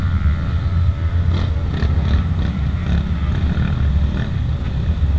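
Motocross dirt bikes running on the track, heard faintly as a steady low drone with some uneven higher engine sound.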